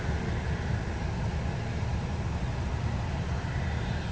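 Airbus A380 taxiing, its four jet engines at taxi power giving a steady, loud rumble with a faint high whine over it.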